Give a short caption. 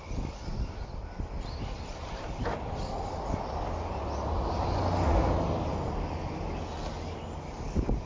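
Radio-controlled racing trucks running on a dirt track.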